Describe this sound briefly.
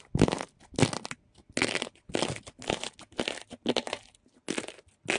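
A stone pestle pounding quickly in a granite mortar.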